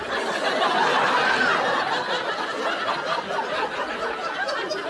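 Comedy club audience laughing after a punchline, many voices together, loudest about a second in and then slowly dying away.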